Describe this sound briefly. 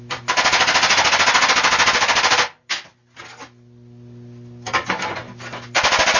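Hammer blows on a 1973 Triumph TR6's steel rocker panel, laid over a round bar on a steel workbench, to bend its flattened curve back into shape.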